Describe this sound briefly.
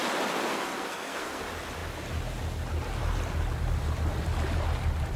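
Ocean surf washing on a beach.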